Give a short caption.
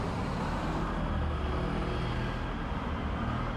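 Street traffic: cars and other vehicles passing close by over a steady low rumble.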